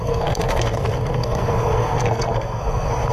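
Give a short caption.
Loud, continuous rattling and rushing noise from a bike-mounted camera riding a rough, rocky mountain-bike trail.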